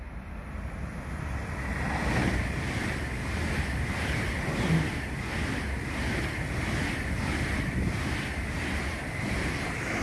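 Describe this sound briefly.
Deutsche Bahn ICE high-speed train passing along the platform.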